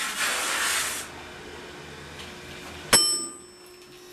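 Westinghouse elevator car: a hiss lasting about a second, then a single bright ringing ding from the elevator's chime near the end, followed by a faint steady hum.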